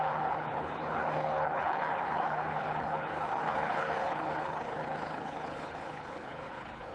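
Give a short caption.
Bell 429 twin-turbine helicopter running on the ground with its rotors turning.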